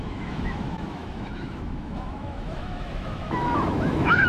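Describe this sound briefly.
Ocean surf breaking and washing through foam, with wind buffeting the microphone.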